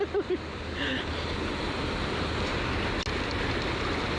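Steady rush of wind and moving water with a low steady hum underneath. A few quick voiced syllables, like a short laugh, come right at the start.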